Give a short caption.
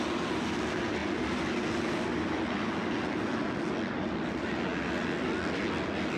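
A pack of four-stroke supercross dirt bikes racing around the stadium track: a loud, steady, massed engine drone that does not let up.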